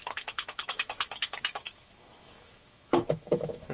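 Paintbrush scrubbing quickly back and forth on the canvas, a fast run of short scratchy ticks, then after a pause a sudden loud knock and clatter of plastic acrylic paint bottles as one is taken from the rack.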